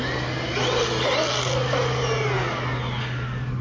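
Castle 1520 1650 kV brushless motor of a Traxxas Maxx V2 RC monster truck whining, rising then falling in pitch as the truck speeds up and backs off, over a steady low drone from a lawnmower.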